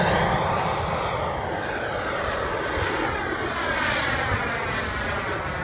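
Radio-controlled Ultraflash model jet receding into the distance, its engine sound fading steadily with a brief swell about three and a half seconds in.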